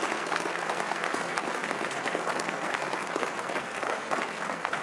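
Large crowd applauding: dense, steady clapping that begins to ease off near the end.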